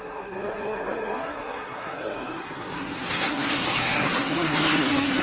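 Racing motorcycle engine coming closer along the circuit and growing louder, its pitch climbing through the revs and then falling in the second half.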